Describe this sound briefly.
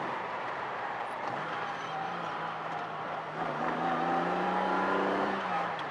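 1978 Datsun 280Z's straight-six engine heard from inside the cabin, pulling under load.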